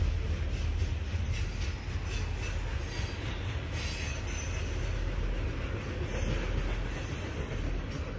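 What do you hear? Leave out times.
Freight cars of a mixed manifest train rolling past at speed: a steady heavy rumble of steel wheels on the rails.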